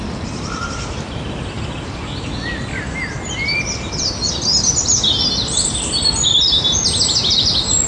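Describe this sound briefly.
Woodland songbirds singing in short, repeated phrases and trills, with a few phrases coming close together now and then, over a steady low background noise.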